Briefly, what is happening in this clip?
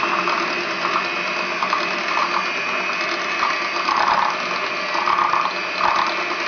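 Electric hand mixer running, its twin beaters whipping buttercream in a glass bowl.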